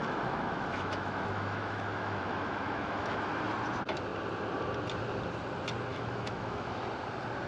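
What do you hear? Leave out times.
Steady traffic-like outdoor rumble.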